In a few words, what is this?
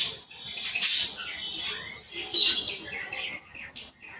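bird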